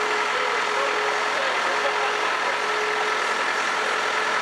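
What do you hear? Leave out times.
Tractor engine idling steadily, with people talking underneath.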